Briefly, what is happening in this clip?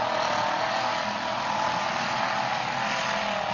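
Several demolition derby cars' engines revving hard and running at high revs.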